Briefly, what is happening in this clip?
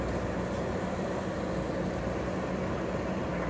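JCB backhoe loader's diesel engine running steadily under load as the machine works the dirt road with its front loader bucket, a constant engine hum.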